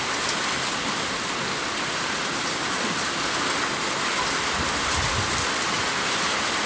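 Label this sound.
rain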